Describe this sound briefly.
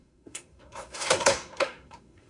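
A pop-up toaster being handled by hand: a few sharp clicks.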